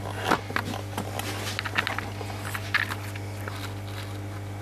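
A few sharp clicks and knocks from handling parts on a workbench, the loudest about half a second in, over a steady low electrical hum.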